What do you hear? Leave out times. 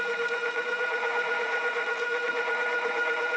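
Electric pottery wheel running at a steady speed, its motor giving a constant whir, while a loop trimming tool scrapes leather-hard clay from the foot of a bowl turning on the wheel.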